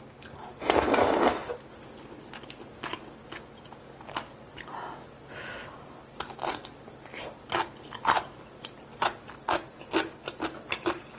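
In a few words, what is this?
eating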